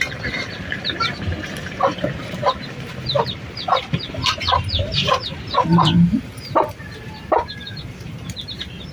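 Chickens clucking, with small birds chirping throughout in short high calls.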